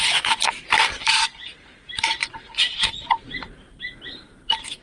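Squirrels calling in the trees: a string of short, sharp chirping calls, repeated irregularly. A few sharp rustling clicks come in the first second or so.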